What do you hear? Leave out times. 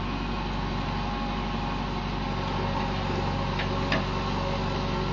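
JCB backhoe loader's diesel engine running steadily under load while the backhoe digs, with several sharp knocks from the arm and bucket working in the stony soil.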